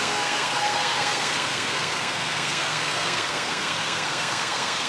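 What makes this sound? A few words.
noise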